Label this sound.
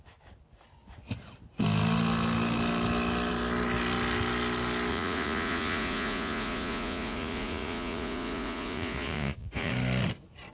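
power drill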